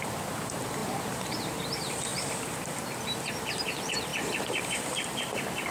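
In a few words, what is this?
bird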